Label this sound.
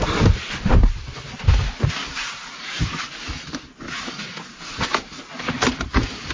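car interior trim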